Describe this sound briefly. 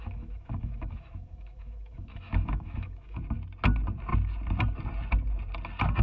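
Wind buffeting the microphone of a GoPro hanging from a kite in a camera cradle.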